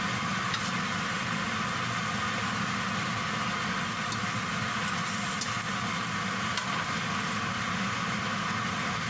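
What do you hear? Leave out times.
Kitchen extractor fan running with a steady whir, with a few faint knocks of cookware.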